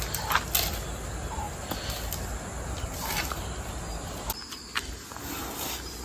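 Outdoor ambience: faint bird chirps over a low steady rumble, with a few scattered short snaps.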